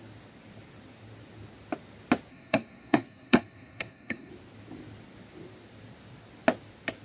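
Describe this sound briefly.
Hammer blows: a long, uneven series of sharp strikes.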